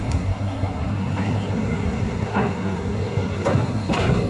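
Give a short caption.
Hitachi ZX210LC long-reach excavator's diesel engine and hydraulics running steadily under working load.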